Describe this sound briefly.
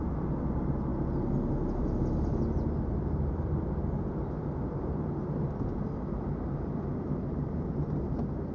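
Steady car engine and tyre road noise heard from inside the cabin while driving.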